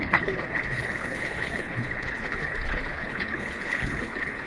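Steady underwater rushing noise with a thin, steady high tone running through it and a few faint crackles.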